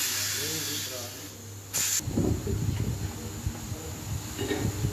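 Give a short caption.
Pneumatic tyre-changing machine working a low-profile tyre onto an alloy wheel: repeated bursts of compressed-air hissing and a few sharp knocks over a steady low electric hum.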